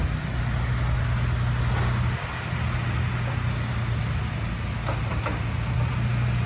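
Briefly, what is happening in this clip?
Diesel engine of a tracked demolition excavator running steadily, a low drone.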